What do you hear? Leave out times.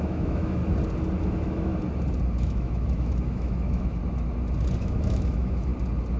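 A car driving in traffic: engine and road noise with a heavy low rumble.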